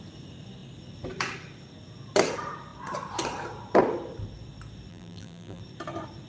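Eating sounds close to the microphone: several short, sharp clicks and smacks from biryani being eaten by hand off a plate, loudest about two and three and a half seconds in.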